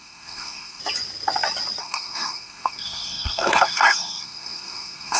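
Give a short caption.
A steady high-pitched insect drone.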